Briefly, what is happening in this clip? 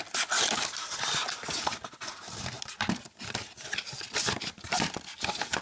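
Cardboard gift packaging being handled and opened: rustling and tearing with irregular sharp taps and knocks.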